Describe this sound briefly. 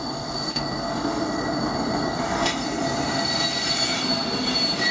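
A WAG-9 electric locomotive hauling a long rake of open freight wagons past on a curve: a steady rumble of wheels on rail with high squealing from the wheels.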